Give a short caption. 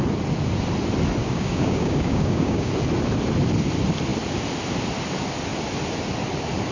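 Ocean surf breaking and washing up the shoreline, a steady rushing that swells and eases, with wind rumbling on the microphone.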